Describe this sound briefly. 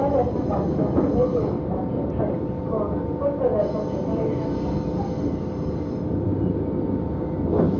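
Renfe series 450 double-deck electric commuter train heard from inside the carriage while running, its wheels squealing against the rails in short repeated chirps over a steady two-note hum and rumble.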